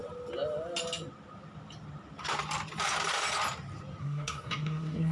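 Metal hand tools and small engine parts clinking and rattling, in scattered sharp clicks with a longer, louder jangle of loose metal about two and a half seconds in.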